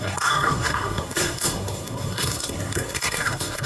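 Eggs being cracked against the rim of a plastic mixing bowl: a series of sharp taps and eggshell cracks.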